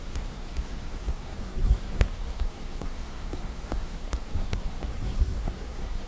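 Scattered faint clicks and light rustling over a low steady hum, louder for a moment about a second in and again around four to five seconds in.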